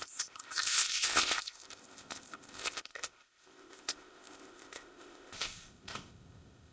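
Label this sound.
paper bag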